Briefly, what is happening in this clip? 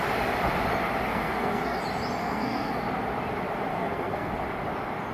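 Passenger train passing through the station.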